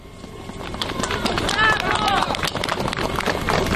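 Crowd applauding, building up over the first second or so and carrying on steadily, with a voice or two calling out from the crowd in the middle.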